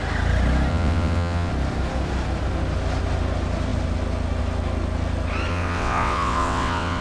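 Small car's engine running with a steady low hum that swells about half a second in, then a tire squeal for a second or two around five and a half seconds in as the car pulls up and stops.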